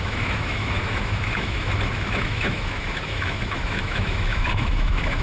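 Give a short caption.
Wind buffeting the microphone and water rushing along a small sailing dinghy's hull, with occasional light clicks.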